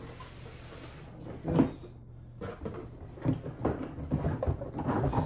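Cardboard box and packaging being handled: rustling and scraping, a sharp thump about one and a half seconds in, then a run of irregular knocks and bumps.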